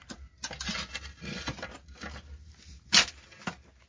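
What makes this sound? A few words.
hand saw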